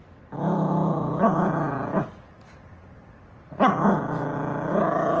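Silver toy poodle growling in displeasure at a toy: two long growls of nearly two seconds each, with a pause of about a second and a half between them.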